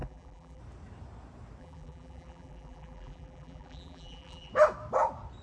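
A dog barking three short times near the end, the first two close together and the third about a second later.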